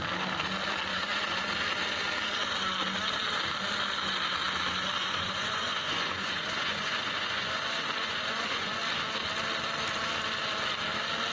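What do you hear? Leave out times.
Electric kitchen blender running at a steady pitch, coarsely grinding shallots, garlic, curly red chillies and tomato with water into a chilli paste.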